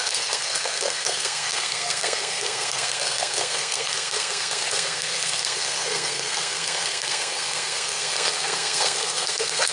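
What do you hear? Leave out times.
Steady rain falling on forest foliage: a fine, even hiss sprinkled with small drop ticks.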